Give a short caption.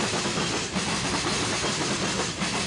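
Railroad tank cars of an oil train rolling past close by. Steel wheels run on the rail in a steady, loud rush.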